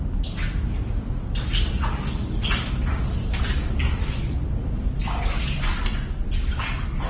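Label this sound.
footsteps in water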